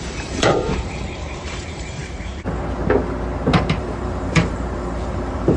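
A single sharp plastic click a little under a second in, then a few lighter knocks spaced about half a second to a second apart: a van door-panel keeper clip being worked loose with pliers, and plastic door trim being handled.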